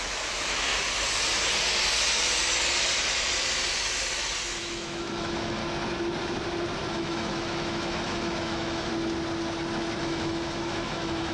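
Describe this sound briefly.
Heavy diesel farm machinery running steadily under load, with a steady droning hum.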